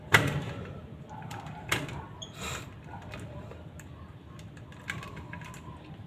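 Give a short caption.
Scattered clicks of hand pliers working electrical wire.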